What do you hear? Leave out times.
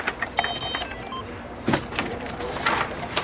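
Sheets of paper rustling as they are flipped and handled, in several short, irregular rustles.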